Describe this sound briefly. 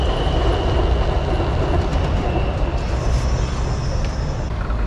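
Loud, steady rumble of passing road traffic.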